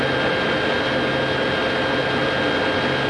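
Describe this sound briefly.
Running diesel locomotive machinery: a steady mechanical drone.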